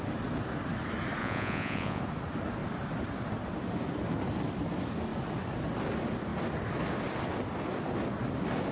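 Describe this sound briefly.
Steady road and wind noise of a car driving at speed, with a few brief swells of hiss.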